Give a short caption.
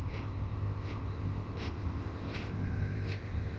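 A GE AC4400CWM diesel locomotive, the rear distributed-power unit pushing at the tail of a freight train, running past with a steady low engine drone.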